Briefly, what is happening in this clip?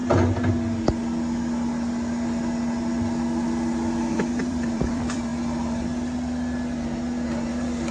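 Cat 308 mini excavator's diesel engine running steadily under load as the machine crawls on its tracks up a sand bank, with a few sharp clanks along the way.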